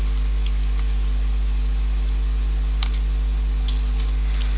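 Computer mouse clicking a few scattered times as curve points are placed, over a steady low hum.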